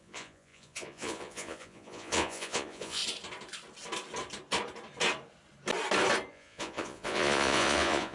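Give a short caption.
Objects being handled: scattered clicks and knocks.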